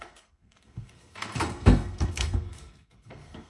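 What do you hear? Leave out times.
Wooden bathroom vanity cabinet door being handled, with knocks and rustling.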